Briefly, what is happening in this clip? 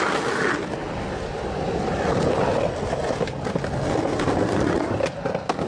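Skateboard wheels rolling, with several sharp clacks from the board hitting the ground.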